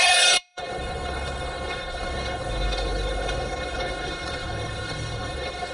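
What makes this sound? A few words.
train horn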